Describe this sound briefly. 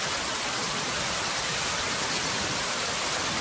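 Ocean surf surging as foaming whitewater over a rock shelf: a steady rushing of water.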